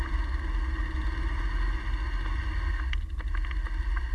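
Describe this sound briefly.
Wind and road noise on the microphone of a handlebar-mounted camera on a moving bicycle: a loud, steady low rumble with a faint constant hum above it. Occasional short clicks and knocks come through.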